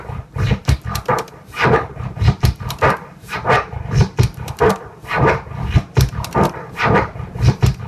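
Turntable scratching of a kick-and-snare drum sample: the record is rocked forward and back while the crossfader clicks chop each stroke into short cuts, a fast run of several pitch-bending cuts a second. This is the three-click orbit forward with three tear pauses on the way back, eight sounds to each back-and-forth.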